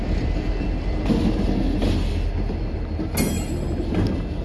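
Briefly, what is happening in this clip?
MBTA diesel locomotives, a GP40MC and F40PH-3Cs, passing slowly at close range with a steady low engine rumble and wheels clicking over the rail joints.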